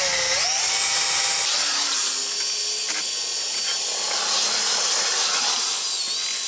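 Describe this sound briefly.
Power drill spinning a paint-mixer paddle in a gallon can of paint, its motor whine rising in pitch as it speeds up and later drifting and falling.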